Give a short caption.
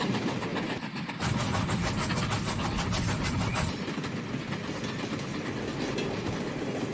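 Model train's wheels clicking fast and steadily over the track joints as the string of tank wagons rolls past.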